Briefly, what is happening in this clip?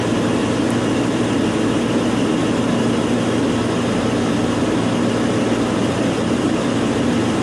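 Steady drone of neighbouring refrigeration condensing units running: compressors humming and condenser fans blowing, a broad rushing noise over a steady low hum.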